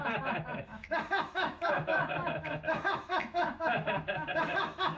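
A few people laughing together on cue as a deliberate laughter exercise, in quick repeated bursts of laughter with a short lull about a second in.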